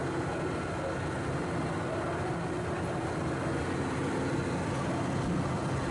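The Furano–Biei Norokko train's diesel locomotive running with a steady low engine drone under a constant wash of train noise.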